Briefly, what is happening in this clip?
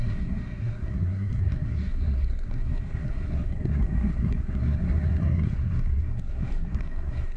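Car engine and road rumble while driving, a steady low drone whose engine note rises and falls a few times as the car speeds up and eases off.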